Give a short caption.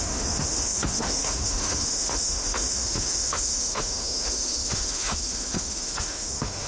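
A steady, high-pitched insect chorus from the scrub.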